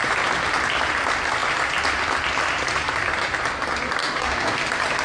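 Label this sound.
crowd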